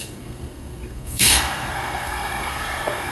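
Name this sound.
lighter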